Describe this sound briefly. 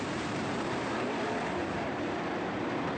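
A pack of dirt-track modified race cars' V8 engines at racing speed, pitches rising and falling as the drivers work the throttle through the turn.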